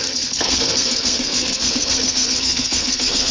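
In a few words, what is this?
generator engine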